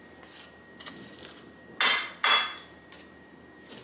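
Two sharp clinks of kitchenware about two seconds in, half a second apart, each ringing briefly.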